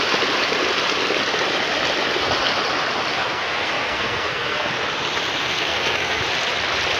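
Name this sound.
running water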